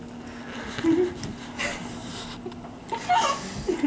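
Soft laughter and chuckles in three short bursts over a steady low hum.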